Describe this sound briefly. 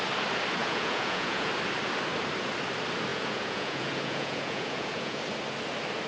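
Heavy hurricane-driven surf breaking and washing over a pebble beach.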